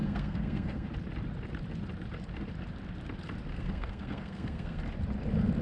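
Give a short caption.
Riding noise from a moving bicycle on wet asphalt: wind buffeting the microphone over tyre and road rumble, with small rattles and clicks throughout.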